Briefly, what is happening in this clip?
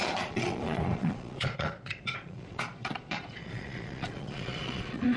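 Wooden pestle and clay mortar: irregular clatter and a handful of sharp separate knocks as dried chillies and other curry-paste ingredients are dropped into the mortar and the pestle goes in, not yet a steady pounding.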